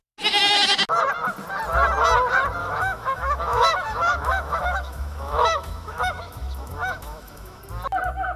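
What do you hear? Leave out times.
Short repeated bleats with a wavering pitch, cut together with abrupt gaps.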